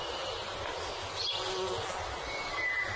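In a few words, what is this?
animal chirps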